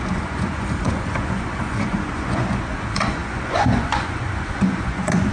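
Small sharp clicks and taps from a rowing machine's plastic fluid-resistance adjuster knob being worked with a screwdriver and turned by hand, a few isolated clicks in the second half over a low steady background noise.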